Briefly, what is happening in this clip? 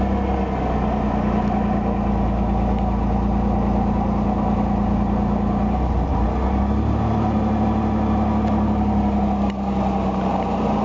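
Keys jangling and clicks of handling.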